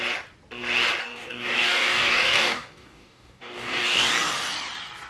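Electric drill with a twist bit boring a hole through a wooden board, wood chips spraying around the bit. The motor runs in three bursts with short pauses between: a short one, then two longer runs.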